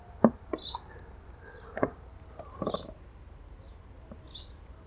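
Light clicks and taps of small parts being handled as wiring connectors are pushed onto a motorcycle's brake-light switch, the sharpest click about half a second in. Short bird chirps sound in the background.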